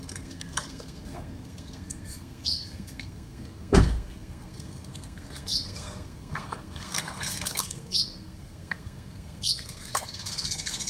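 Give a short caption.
Muddy water in a porcelain pot splashing and dripping in short, irregular bursts as a Pomeranian puppy moves about in it.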